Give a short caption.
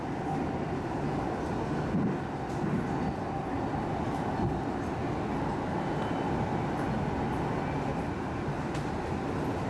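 A MARTA rapid-transit train heard from inside the car while running between stations: a steady rumble of the wheels on the rails and the running noise of the car.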